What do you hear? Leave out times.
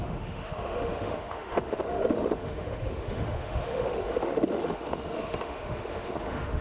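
Skateboard wheels rolling over concrete, a steady rumble that swells and fades, with a few sharp clacks of the board.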